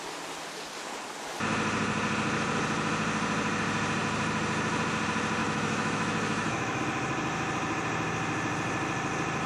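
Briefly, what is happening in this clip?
Water rushing along the steel schooner's hull.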